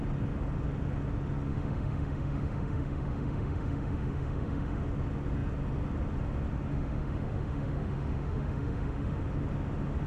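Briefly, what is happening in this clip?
Bajaj Pulsar N150's single-cylinder engine held steady at high revs in fifth gear at its top speed, unable to gain, under heavy wind rush on the onboard microphone.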